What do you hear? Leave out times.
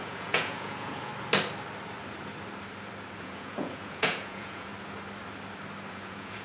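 Chess pieces being set down on the board and chess clock buttons being pressed during a blitz game.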